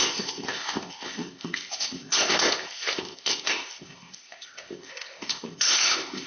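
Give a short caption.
Metal spatula scraping and knocking against a metal pan while minced chicken and onions are stirred, in irregular strokes with short pauses between them.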